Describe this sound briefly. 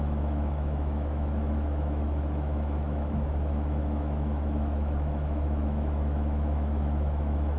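Steady low hum with an even hiss over it, unchanging throughout: background room noise from a running fan or similar appliance.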